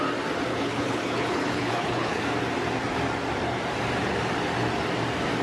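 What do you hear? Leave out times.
Water sprays from the overhead gantry of a PDQ Tandem RiteTouch automatic car wash onto a car during a rinse pass, a loud, steady hiss of spray on the bodywork.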